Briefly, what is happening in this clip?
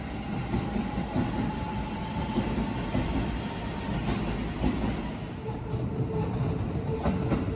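Shin-Keisei N800-series electric train pulling out of the station, its traction inverter's whine rising steadily in pitch as it speeds up, over growing wheel-on-rail rumble.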